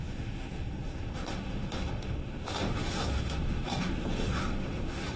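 Hands kneading flour dough: faint, soft handling sounds with scattered light clicks and rustles, a little busier from about two and a half seconds in.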